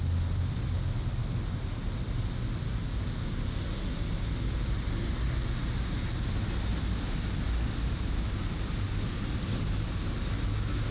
Sec., Fuxing S. Rd., Da'an Dist. - Small park
Traffic Sound, Small park